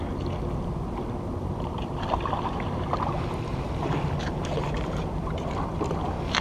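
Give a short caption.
Steady wind rumble on the microphone, with scattered light clicks and taps from handling a spinning rod and reel.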